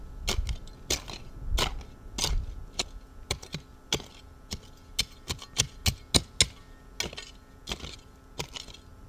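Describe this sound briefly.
A short-handled shovel repeatedly chopping and scraping into dry dirt, with loose soil scattering.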